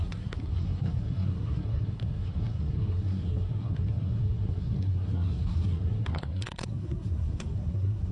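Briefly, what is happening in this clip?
Car driving along a concrete street, heard from inside the cabin: a steady low rumble of road and engine noise, with scattered light clicks and knocks.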